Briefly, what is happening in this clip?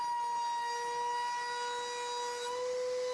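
Leehyun CNC router spindle running with a steady high-pitched whine while its profile bit cuts a wooden molding.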